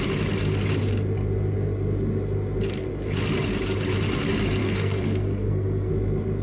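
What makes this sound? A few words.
sewing machine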